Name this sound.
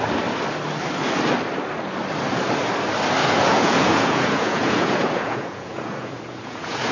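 ocean waves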